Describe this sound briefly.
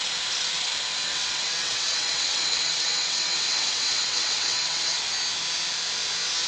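Handheld angle grinder running steadily as it grinds the edge of a steel sickle blade.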